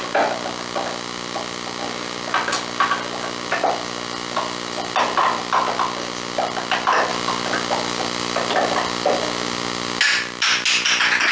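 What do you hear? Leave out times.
Small wooden drawers clicking, knocking and rattling as a parakeet pecks at and tugs them.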